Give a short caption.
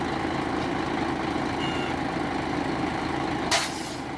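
Heavy diesel truck running by the road with passing traffic, a steady engine drone throughout.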